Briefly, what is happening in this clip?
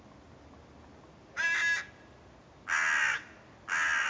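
A young hooded crow calling.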